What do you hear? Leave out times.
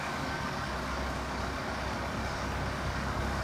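The 140 hp John Deere turbo diesel of a Morbark Hurricane 2400XL drum chipper running.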